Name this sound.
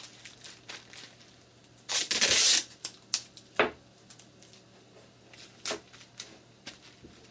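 tape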